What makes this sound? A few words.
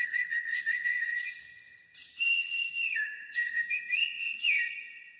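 bulbul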